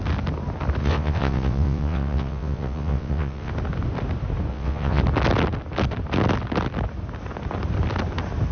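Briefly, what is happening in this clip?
Strong gusting wind buffeting the microphone with a heavy, uneven rumble, over storm waves breaking and crashing against a concrete breakwall.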